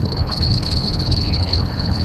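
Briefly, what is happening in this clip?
An insect in the grass stridulating.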